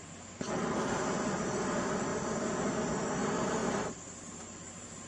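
Syngas (carbon monoxide and hydrogen) forced out of a balloon and lit by a propane torch, burning as a jet of flame with a loud, even rush that starts suddenly about half a second in and cuts off about three and a half seconds later. A quieter steady hiss runs underneath.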